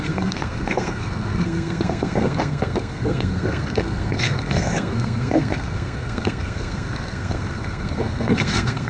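Young puppies moving about and licking at a bowl of soaked puppy food: faint, irregular small smacks, clicks and rustles.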